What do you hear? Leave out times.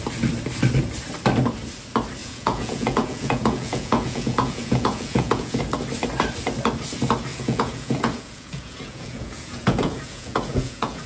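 Meat sauce sizzling in a wok, with a few taps of the metal ladle on the pan.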